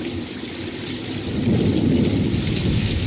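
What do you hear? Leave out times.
Heavy rain pouring steadily in a thunderstorm, with low rolls of thunder rumbling several times.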